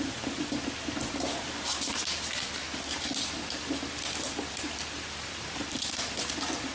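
Square sheet of origami paper being folded and creased by hand: soft rustling with scattered short, crisp crackles as the folds are pressed flat.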